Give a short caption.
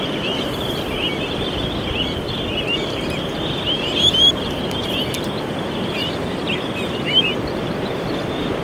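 Heavy surf breaking steadily on a reef.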